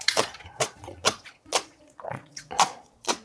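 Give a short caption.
Close-miked eating of spicy ramen noodle soup: a run of wet chewing and mouth smacks.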